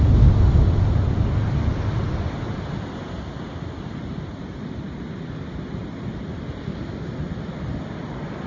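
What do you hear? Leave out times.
Ocean surf and wind on the microphone.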